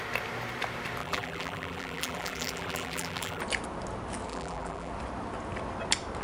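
A person chewing and biting food with the mouth close to the microphone: many small, sharp wet mouth clicks, including a bite into a piece of pizza crust. One louder click comes about six seconds in.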